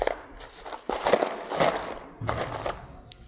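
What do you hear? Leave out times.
Handling noise close to a clip-on microphone.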